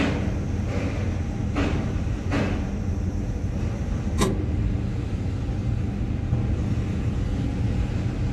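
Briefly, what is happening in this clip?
Steady low hum of a Potain MD569 tower crane, heard from its operator's cab.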